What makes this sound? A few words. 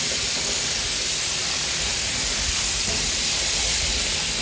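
faucet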